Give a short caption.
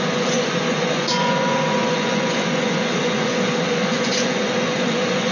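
Steady whirring hum of a Ninja Foodi XL Grill's fan while it preheats on air crisp, with a few sharp snips of kitchen shears cutting through catfish.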